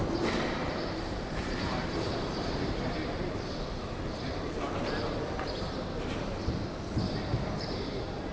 bangalor, karnataka, airport, custom hall
behind the passport
control - a second recording of the same sitation - from a different angle
inernational soundscapes - social ambiences and topopgraphic field recordings